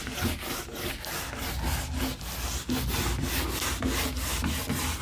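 Handheld whiteboard eraser rubbing back and forth across a whiteboard, wiping off marker writing in quick, repeated strokes.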